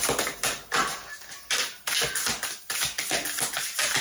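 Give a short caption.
A deck of tarot cards being shuffled by hand: rapid runs of small card clicks and flicks in uneven spurts.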